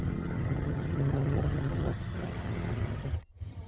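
Small scooter engine running at a steady pitch while riding, easing off and fading about two seconds in. The sound cuts off abruptly near the end.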